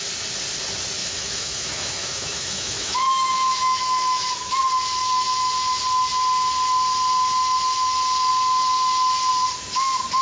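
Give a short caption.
Orenstein & Koppel narrow-gauge steam locomotive approaching with steam hissing.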